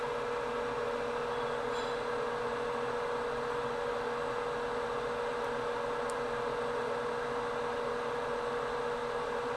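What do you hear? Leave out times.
Steady hum of a small fan-driven machine with a constant mid-pitched tone, unchanging throughout.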